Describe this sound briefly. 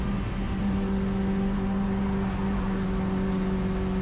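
VW Polo 6N1 track car's engine heard from inside its stripped, caged cabin, held at a steady high pitch for most of the time.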